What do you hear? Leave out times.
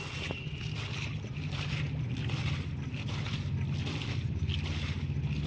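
Engine running steadily with a fast, even beat.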